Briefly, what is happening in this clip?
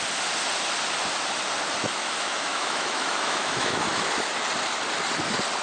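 Caribbean Sea surf: waves breaking on the reef offshore and washing in among the rocks at the water's edge, a steady rushing noise that swells and eases a little.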